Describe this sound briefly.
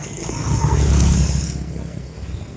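A motor vehicle passing close by.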